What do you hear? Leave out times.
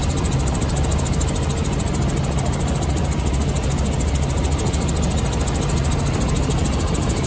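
Helicopter cabin noise: the steady low drone of the engine and rotor, with a throbbing hum at the bottom.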